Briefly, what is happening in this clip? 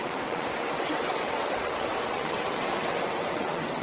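Ocean surf.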